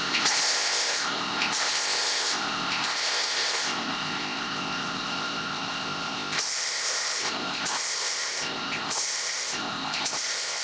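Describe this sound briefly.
MIG welder burning steel angle-iron box mounts onto a truck frame.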